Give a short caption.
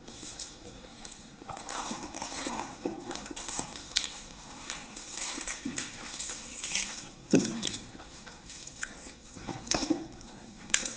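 Close-up eating sounds of a person chewing and biting puri with aloo dum.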